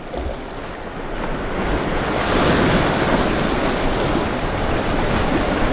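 Steady rushing wind-and-water noise, like waves and wind by open water, fading in from silence and slowly growing louder.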